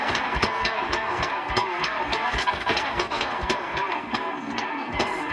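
1952 Case DC3 tractor engine being cranked over by its electric starter, with a fast, even chug of compression strokes under the starter's whine. It turns over steadily but does not catch.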